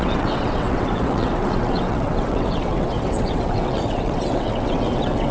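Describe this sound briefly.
Steady wind and road rush from a camera moving along an open road, with scattered short high bird chirps.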